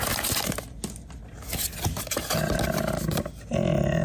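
Foil Pokémon booster pack wrapper crinkling and tearing open, busiest in the first second, then softer scattered rustling as the pack is handled.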